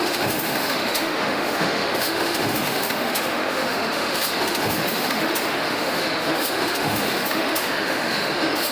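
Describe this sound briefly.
Power stamping press line running in production: a steady dense mechanical clatter, with regular short low thuds as the press strokes while a coil-fed strip of sheet steel is fed into the die.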